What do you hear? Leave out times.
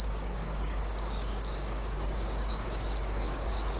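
A stridulating insect trilling steadily at a high pitch, pulsing rapidly without a break.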